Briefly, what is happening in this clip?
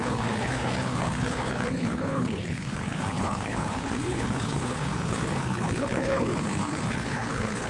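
Trail motorcycles racing on a dirt track at a distance, a steady mixed drone of several engines under load.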